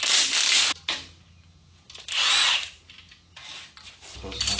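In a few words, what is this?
power tool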